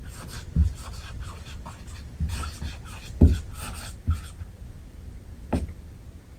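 Dry-erase marker writing in cursive on a whiteboard: faint, irregular strokes and light taps of the pen tip.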